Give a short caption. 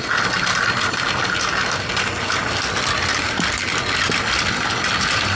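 Plarail battery-powered toy C12 steam locomotive running on plastic track, its small motor and gearbox whirring with a rapid clicking rattle from the wheels and container wagons.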